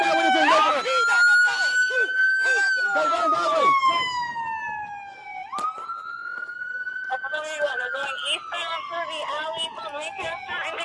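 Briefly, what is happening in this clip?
Police car siren wailing.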